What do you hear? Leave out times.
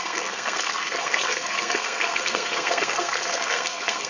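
Heavy rain falling steadily on a flooded field, an even, unbroken hiss.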